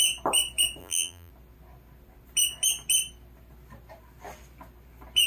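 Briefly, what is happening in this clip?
Rubber squeaky dog toy squeaking in quick runs of two to six as a dog bites down on it, with scratching and rustling of a floor mat between the runs.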